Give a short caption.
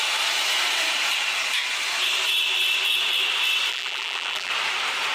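Food frying in hot oil in a steel kadhai over a gas burner, with a steady sizzle and a few faint knocks.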